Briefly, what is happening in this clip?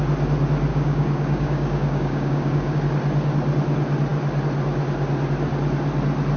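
Quadcopter drone motors and propellers giving a steady, unchanging hum.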